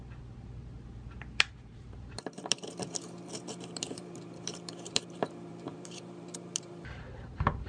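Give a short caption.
Kitchen food-prep handling sounds in several short takes: scattered clicks, taps and scrapes of utensils, glassware and a wooden cutting board, including a wooden spoon stirring yogurt in a glass bowl.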